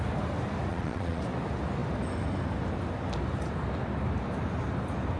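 City street traffic: a steady low rumble of passing vehicles, with a few faint ticks.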